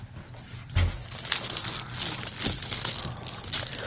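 Plastic packaging crinkling as a bagged storage case is handled and set on a wooden table, with a single low thump about a second in.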